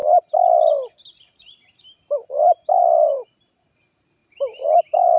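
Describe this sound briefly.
Spotted dove (tekukur) cooing.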